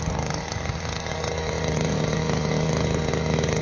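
Small outboard motor on a fishing kayak running steadily at low trolling speed, a constant buzzing hum.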